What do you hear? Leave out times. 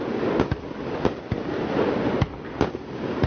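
Aerial firework shells fired in a rapid star-mine sequence.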